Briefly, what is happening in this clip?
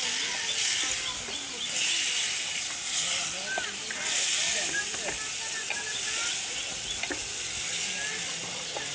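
Prawns and spices sizzling in hot oil in an aluminium pot, steadily, while a spatula stirs them through the pan.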